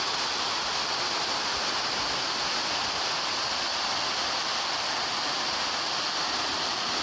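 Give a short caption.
Heavy rain pouring down steadily, a dense even hiss.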